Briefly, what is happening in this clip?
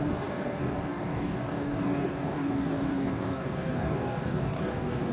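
Yurikamome rubber-tyred automated guideway train running along its elevated concrete guideway, heard from inside the front car.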